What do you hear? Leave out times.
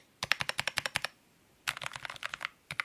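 Typing on an ACGAM FancyAlice66 Alice-layout mechanical keyboard with clear keycaps.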